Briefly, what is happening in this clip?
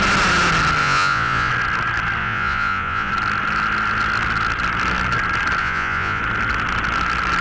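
Swissauto 250 cc four-stroke kart engine at racing speed, heard from on board the kart: the revs fall away under braking and climb again on acceleration several times as it laps the circuit. A steady high whine sits over the engine note.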